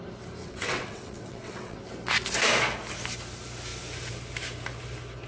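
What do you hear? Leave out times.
Sharp metallic knocks and clunks from hands and tools working at the gas valve and burner assembly in the base of a gas dryer.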